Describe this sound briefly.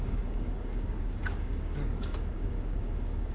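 Steady low rumble inside a parked minivan's cabin, its engine idling, with a few small clicks.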